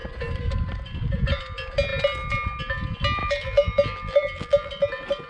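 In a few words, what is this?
cowbell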